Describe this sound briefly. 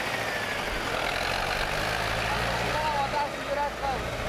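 Tractor diesel engine idling steadily close by, under a continuous din of crowd voices.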